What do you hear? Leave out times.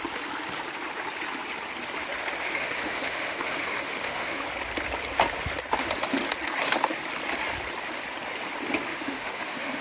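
Water rushing and splashing steadily through a Keen Mini Max high banker's hopper and sluice. Several times, scoops of gravel are dumped onto the wet grizzly bars, giving short rattling splashes.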